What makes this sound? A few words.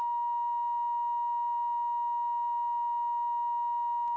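test tone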